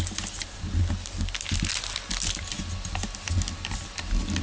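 Clear plastic wrapping crinkling and rustling in irregular crackles, with several dull low thumps.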